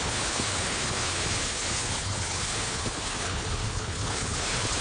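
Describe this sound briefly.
Car tyres ploughing through muddy floodwater on a road: a steady rushing and splashing wash of water over a low vehicle rumble, with a few faint knocks.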